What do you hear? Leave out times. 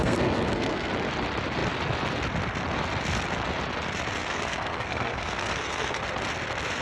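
Moving car's tyres on a snow-covered road, a steady crackling hiss.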